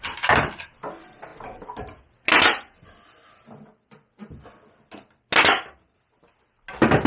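Pneumatic nail gun driving nails into the pine roof of a wooden nesting box: about four sharp shots, each a couple of seconds apart, with small knocks of the tool and wood in between.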